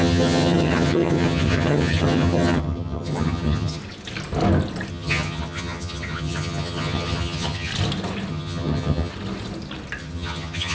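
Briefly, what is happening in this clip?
Kitchen tap running into a stainless-steel sink over chilli peppers being rinsed and rubbed by hand.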